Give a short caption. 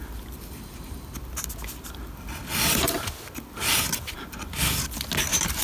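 A craft knife cutting stiff card along a steel ruler on a cutting mat: a series of short scrapes and clicks, with the metal ruler clinking as it is moved and set down.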